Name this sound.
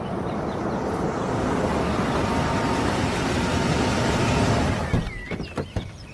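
vehicle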